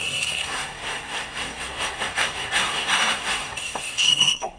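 FuriBee F90 micro quad's brushed motors and propellers spinning on the bench, their pitch rising and falling, with a scraping rub as a propeller grazes a nub on the frame, which the owner puts down to the motors sitting too low. The flight controller's buzzer beeps at the start and again near the end.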